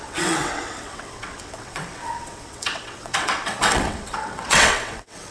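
Handle and latch of a glass-paned French door clicking and rattling as the door is worked open, with a cluster of knocks and then one loud bang of the door about five seconds in.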